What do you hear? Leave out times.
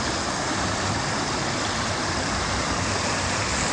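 Floodwater rushing across a road, a steady, even rushing noise.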